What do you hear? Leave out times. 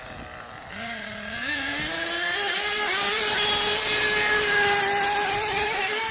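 A nitro RC monster truck's small two-stroke glow engine revving up and easing off again and again as the truck is driven, its high pitch rising and falling.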